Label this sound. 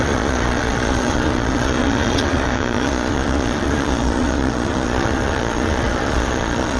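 machinery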